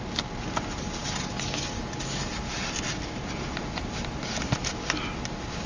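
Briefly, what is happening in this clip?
Sheets of paper and clip leads being handled, rustling, with a few sharp clicks over a steady hiss.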